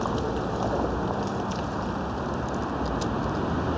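Steady rushing of river water, with a few faint ticks.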